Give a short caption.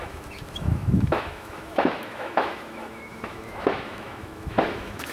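Footsteps climbing wooden railroad-tie steps: about a dozen sharp knocks of shoes landing on the timber, at an uneven pace.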